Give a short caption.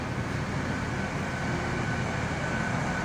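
A TransPennine Express Hitachi AT300 (Class 802) multiple unit running along the platform past the listener. It makes a steady low rumble with a faint steady high whine.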